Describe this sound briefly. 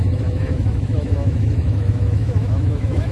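Quad bike engine running steadily at low revs close by, with a fast even firing pulse.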